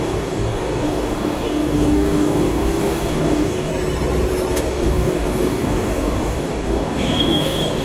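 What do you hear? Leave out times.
Steady industrial machinery noise: a dense low running rumble with a faint steady tone, and a few brief, faint high squeals.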